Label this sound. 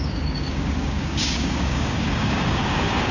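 train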